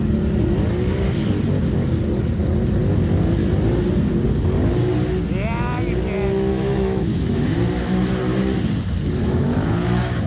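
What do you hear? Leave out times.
ATV engine revving hard as it drives through deep mud.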